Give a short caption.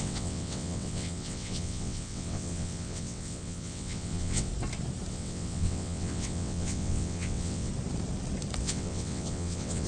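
Fire burning in a fireplace, crackling with irregular sharp pops over a steady low rumble.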